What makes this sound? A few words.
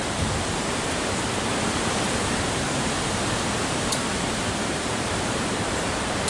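rooster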